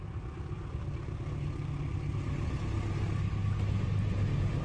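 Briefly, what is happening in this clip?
Arjuna Express passenger train running through a station without stopping.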